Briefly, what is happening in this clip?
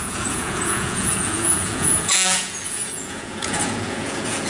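KSRTC bus's diesel engine running as the bus comes round a hairpin bend, growing louder as it nears.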